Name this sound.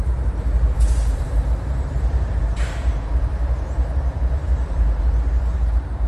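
diesel locomotive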